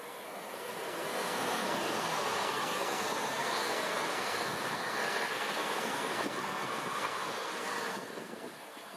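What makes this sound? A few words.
train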